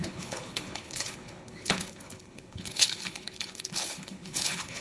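Foil wrapper of a Topps Update baseball card pack crinkling and tearing as it is pulled open by hand, in irregular crackles that get louder from about two seconds in.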